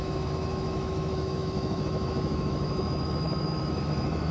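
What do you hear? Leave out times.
Helicopter running: a loud, steady low rotor thrum with a thin high whine over it.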